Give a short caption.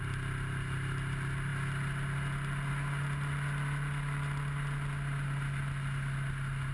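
Kawasaki ER-6f's parallel-twin engine running at a steady cruise.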